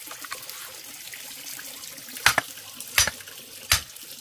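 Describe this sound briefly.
Wooden stake being driven into hard ground.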